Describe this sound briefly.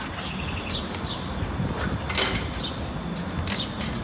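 Street ambience.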